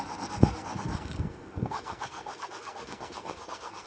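Pencil scratching across rough-textured drawing paper in quick back-and-forth hatching strokes, about five or six a second, as a suit jacket is shaded in. A few dull low knocks sound in the first two seconds.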